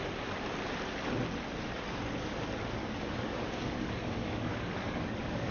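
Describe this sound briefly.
Steady rush of wind on the microphone and water churning past the hull of a small boat under way across open water.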